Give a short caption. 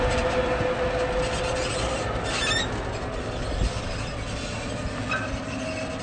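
Case IH Magnum 380CVT tractor's diesel engine running under way with a steady whine, pulling a folded anhydrous ammonia applicator bar and nurse tank, slowly growing fainter as it moves off. The implement and tank wagon rattle and clank now and then.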